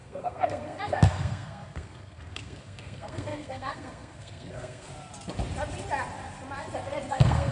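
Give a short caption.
Several sharp thuds of a futsal ball.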